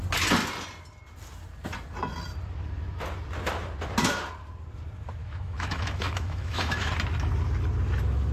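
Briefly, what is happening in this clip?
Scrap metal and junk being tossed off a trailer onto a scrap heap: a long run of clanks, crashes and rattles, irregularly spaced.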